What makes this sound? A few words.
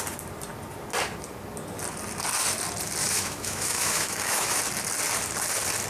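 plastic wrapping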